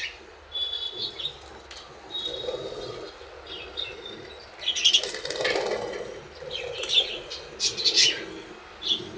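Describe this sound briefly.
Budgerigars chirping and chattering in quick, irregular short calls while they feed, with bursts of wing flapping as birds flutter up and land.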